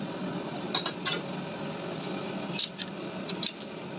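Hand tool clinking and scraping against the lead lugs of a lead-acid battery plate group in a steel jig: about half a dozen sharp metallic clicks, several close together about a second in and more near the end, over a steady low machine hum.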